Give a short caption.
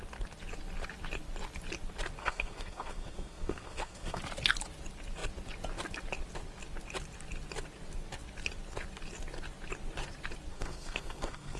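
Close-miked mouth sounds of a person biting and chewing smoked salmon: many quick, wet clicks.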